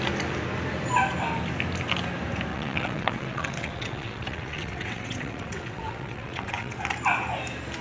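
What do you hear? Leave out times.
Two dogs eating dry kibble from a plastic tray: scattered crunching and clicking of kibble against the tray throughout.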